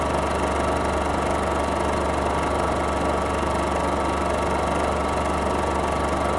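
Film projector running: a steady mechanical whir with a constant low hum.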